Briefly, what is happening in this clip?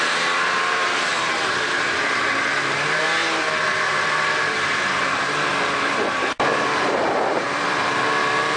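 Snowmobile engine running at speed, its pitch rising and falling as the throttle is opened and eased.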